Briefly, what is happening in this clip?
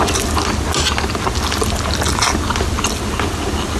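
Close-up eating sounds.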